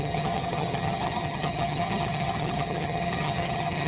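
Electric food processor running at speed, its motor whining steadily and very loud as the blade chops tomato, chili, onion and garlic into a spice paste.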